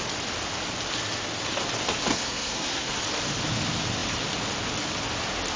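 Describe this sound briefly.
Steady rain falling: an even hiss with scattered drops ticking.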